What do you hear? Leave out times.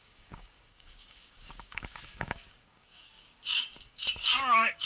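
A steel jack stand being handled on a concrete floor: a few light metal clicks.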